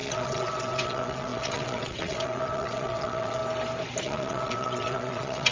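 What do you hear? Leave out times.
Electrolux LAI17 17 kg top-load washing machine agitating a load of jeans and shorts in water.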